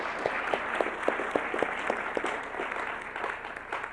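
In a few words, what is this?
applause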